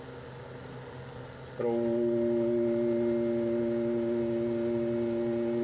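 Heathkit SB-220 linear amplifier under transmit load: a steady, loud mains hum with several even overtones stops, and after a quieter gap of about two seconds a click brings the hum straight back, holding steady while the amplifier stays keyed.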